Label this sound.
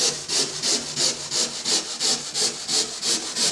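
handsaw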